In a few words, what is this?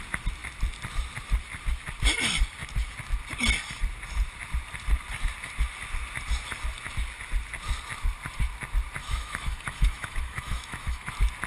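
footsteps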